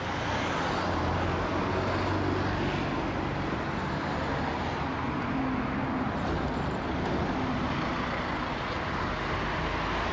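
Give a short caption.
Alexander Dennis Enviro 200 single-deck diesel buses running at the kerb and pulling away, amid steady road traffic.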